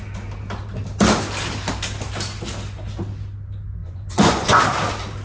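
Tensioned plastic packing straps on a cardboard shipping box being cut through with a knife, each one giving a sharp snap as it lets go. There is one snap about a second in, then several more with rustling of the loose straps in the second half.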